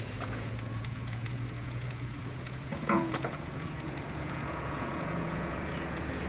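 A steady low hiss from the smouldering fire in a homemade tin-can chulha, with a few faint clicks and one sharp knock with a short ring about two and a half seconds in.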